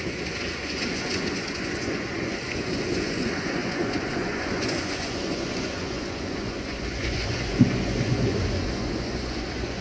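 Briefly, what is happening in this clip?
Wind buffeting the microphone over a hiss like light rain.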